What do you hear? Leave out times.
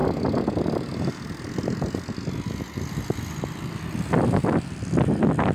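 Cars passing on a highway, heard through gusty wind rumbling and buffeting on a phone microphone.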